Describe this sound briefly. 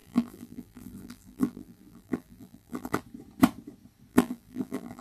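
Irregular plastic clicks, taps and knocks as the white plastic housing of a Sonoff S20 smart plug is handled, opened up and its parts set down on a hard work surface.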